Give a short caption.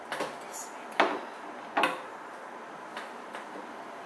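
A metal ladle clinking against glass dishes while water kimchi is ladled from a glass container into a small glass bowl: four short clinks.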